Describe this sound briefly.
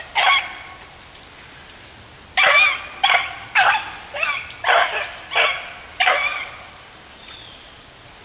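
Beagle hounds baying on the trail of a freshly jumped rabbit.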